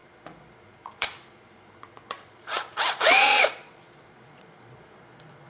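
Cordless screwdriver backing a screw out of a toner cartridge's metal end plate. A few light clicks of the bit seating come first, then the motor spins up, runs for about half a second with a high whine, and winds down a little past halfway through.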